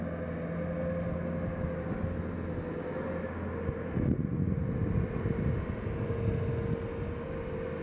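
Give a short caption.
Construction machinery engines running steadily at a roadside asphalt patch job.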